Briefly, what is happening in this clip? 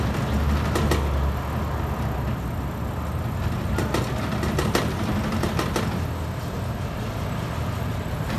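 Steady rumble of street traffic.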